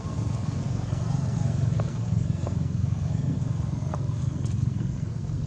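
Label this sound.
rumble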